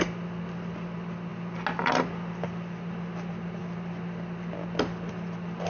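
Handling and opening a cardboard shipping box: a few sharp clicks and knocks, the loudest a double knock about one and a half seconds in, over a steady low hum.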